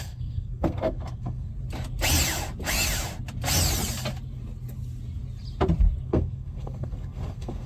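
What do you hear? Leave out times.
Cordless drill/driver backing out screws: six short bursts of motor whine in two groups of three.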